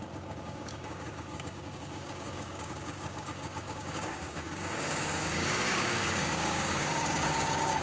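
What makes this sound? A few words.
snowmobile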